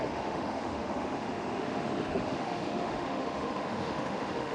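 Steady street ambience at a busy tram stop, with a large vehicle running steadily in the background.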